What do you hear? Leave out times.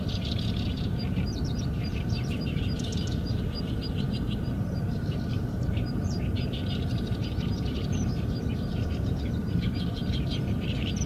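Small birds chirping and singing in quick, busy runs that come and go throughout, over a steady low background rumble.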